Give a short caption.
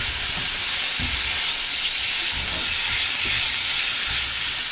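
Food sizzling steadily in a frying pan on the stove, with a few short dull knocks in between.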